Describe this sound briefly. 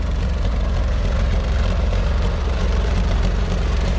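International Harvester utility tractor's engine running steadily while the tractor is driven about.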